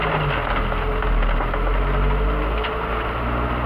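Kia Sportage pushing through brush with its engine running steadily: a loud sudden brush-and-branch strike on the front at the start, then scattered twig clicks and scrapes against the body over the engine's hum.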